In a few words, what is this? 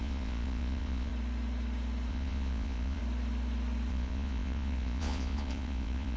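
tractor engine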